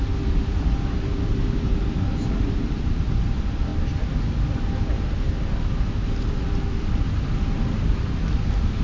Plänterwald, Berlin, Germany - standing still, rain
forest path, few raindrops, standing under high bush, little girl of great laughter with tiny basket in her hand and her father join, sounds of cement factory, turning wheel, screams of people, winds
Sonopoetic paths Berlin